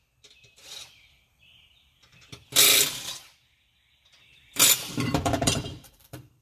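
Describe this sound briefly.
Birds chirping.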